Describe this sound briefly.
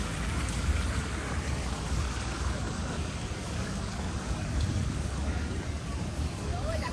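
Wind rumbling unevenly on a phone microphone over a steady hiss.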